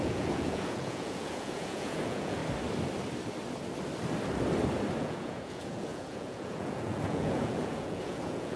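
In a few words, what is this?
ocean waves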